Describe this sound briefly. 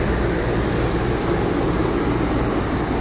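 Paint-shop ventilation fan running with a steady, even rushing hum.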